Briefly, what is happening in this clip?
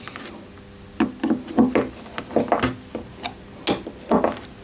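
A screwdriver turning the small cover screws of a chainsaw carburettor's diaphragm cover, tightened crosswise: irregular short clicks and brief scrapes of metal on metal.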